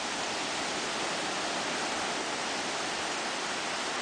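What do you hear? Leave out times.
Ocean surf breaking and washing up the shallows in a steady rush.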